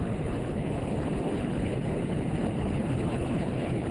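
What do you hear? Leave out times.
Loud, steady wind noise: airflow rushing over the microphone of a camera mounted on a hang glider in flight.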